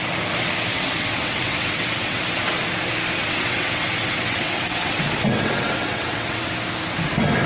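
25 kJ closed-die forging hammer working a red-hot blank: a steady loud machinery din, broken by two sharp blows about two seconds apart near the end.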